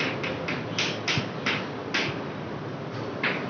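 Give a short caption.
Chalk writing on a chalkboard.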